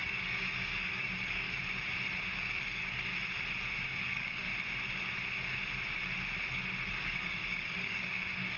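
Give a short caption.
Cessna 182's six-cylinder piston engine and propeller droning steadily in cruise flight.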